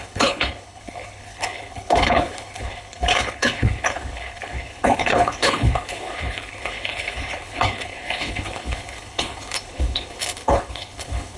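Slotted metal spatula stirring whole spices in a stainless steel pan: scattered, irregular light clicks and scrapes of metal on metal.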